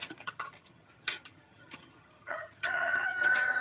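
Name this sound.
rooster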